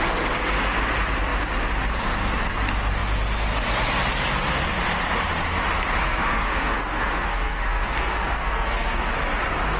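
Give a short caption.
City street traffic: a steady low rumble with several vehicles passing, each swelling and fading.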